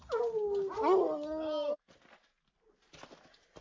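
Hunting hounds howling: long drawn-out calls that slide down in pitch, two voices overlapping about a second in. The howling cuts off suddenly about two seconds in, leaving a few faint scuffs.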